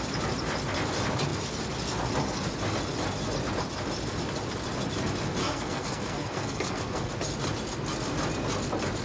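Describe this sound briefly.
A 15-inch-gauge miniature park train rolling along its track, heard from aboard: a steady running noise of the cars' wheels on the rails.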